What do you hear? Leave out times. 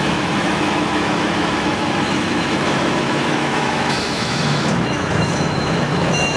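Automatic knife grinding machine running, its row of polishing wheels working blades clamped along a rail, with a loud, steady mechanical noise and hum.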